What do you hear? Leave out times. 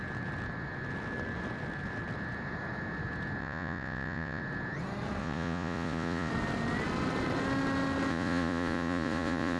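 RC floater jet's motor and propeller heard from the onboard camera, a steady high whine over wind rush.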